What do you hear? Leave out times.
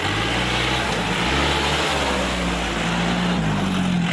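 Engine of an off-road jeep revving up and down on a dirt track, its pitch rising and falling several times.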